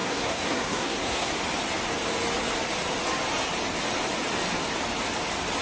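A steady, even hiss of room noise with no distinct events.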